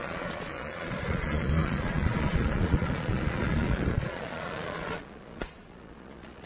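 Oxy-acetylene cutting torch hissing at a truck wheel hub while cutting out a broken axle shaft, with a heavier rumbling roar for a few seconds in the middle. The hiss drops away about five seconds in, followed by two sharp clicks.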